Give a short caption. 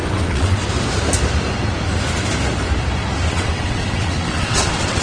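Freight train of tank cars rolling past.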